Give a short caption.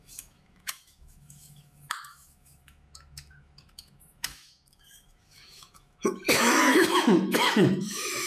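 A few faint, scattered keyboard clicks.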